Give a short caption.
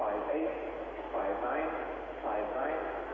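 Speech.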